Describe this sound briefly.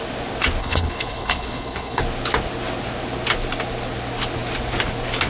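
Light, irregular metallic clicks and taps from the steel levers, push rod and springs of a vintage record player's changer mechanism being moved by hand, over a steady low hum.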